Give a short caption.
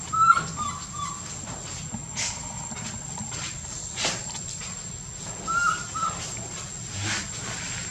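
Baby macaque making short squeaky coo calls.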